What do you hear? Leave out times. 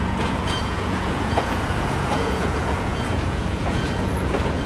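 N scale model trains rolling past on the layout track with a steady rumble.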